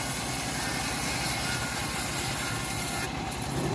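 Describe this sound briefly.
Homemade bandsaw running steadily as it rips old teak planks.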